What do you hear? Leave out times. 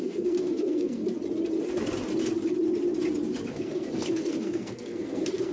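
Many domestic racing pigeons cooing together in an overlapping, unbroken chorus, the courtship cooing of a loft in the pairing season.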